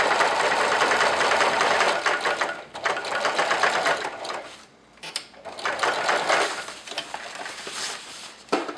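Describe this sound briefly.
Electric sewing machine stitching a zigzag seam through fabric, the needle running fast in several runs with short stops between them.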